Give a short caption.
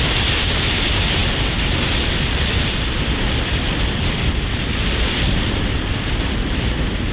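Steady rush of wind noise and tyre noise from a car driving along a paved road, picked up by a camera outside the car.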